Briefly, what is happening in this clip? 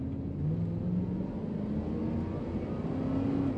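1989 Chevrolet C2500 Scottsdale pickup pulling away.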